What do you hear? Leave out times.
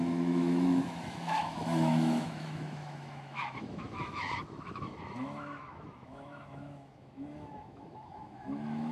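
Slalom cars driven hard through a cone course: engines revving up and dropping back again and again as they accelerate and brake between the cones, with tyres squealing in the tight turns.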